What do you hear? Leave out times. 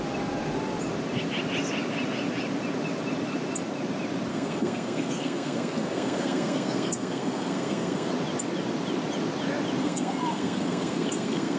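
Steady rush of the Brooks River's flowing water.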